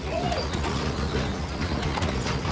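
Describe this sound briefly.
Spinning kiddie jet-ski ride running, a steady mechanical rumble and rattle from the rotating ride.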